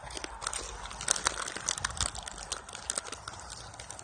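A young goat crunching in-shell peanuts close up, a quick irregular run of crunches, with the plastic peanut bag crinkling.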